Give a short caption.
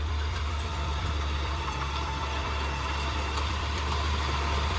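Small Mitsubishi crawler bulldozer's diesel engine running as the dozer pushes soil, a steady low drone with a rough rattling layer that swells and eases as it works.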